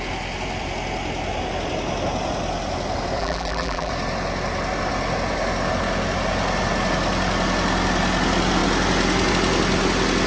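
1985 Nissan 720 pickup's gasoline four-cylinder engine idling steadily, growing a little louder toward the end.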